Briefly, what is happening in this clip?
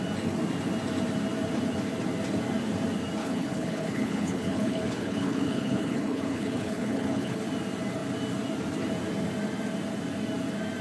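Diesel engine and hydraulics of a Volvo 3329FM feller buncher fitted with a Satco 630 felling head, running under load as the boom works. It is a steady drone with a constant high whine, and higher tones above it that waver slightly.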